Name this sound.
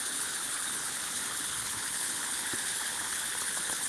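rain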